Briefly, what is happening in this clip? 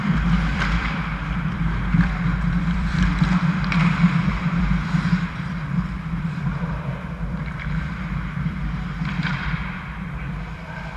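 Ice hockey skating: skate blades scraping and carving on the ice in repeated hissy bursts, over a steady low hum.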